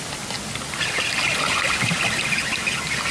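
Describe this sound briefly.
Abu Garcia Soron STX 40 spinning reel whirring faintly in repeated bouts as line is wound in, over a low wash of water.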